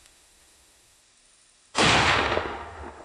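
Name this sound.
rifle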